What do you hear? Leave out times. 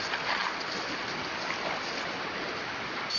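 Footsteps through long grass, with scattered rustles. Short bird chirps come over it.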